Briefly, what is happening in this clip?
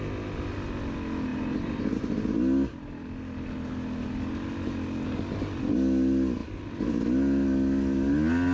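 Yamaha YZ250 two-stroke dirt bike engine heard from the rider's seat, revving up and falling back again and again with the throttle, with several sharp rises in pitch and sudden drops.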